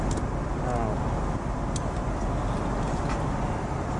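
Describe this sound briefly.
Steady cabin noise of a Boeing 777-200ER in cruise, an even rush of air and engines, with a few light clicks from handling the armrest compartment and the entertainment remote.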